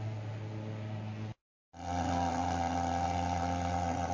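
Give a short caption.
Truck-mounted fogging machine running with a loud, steady drone while it blows disinfectant fog.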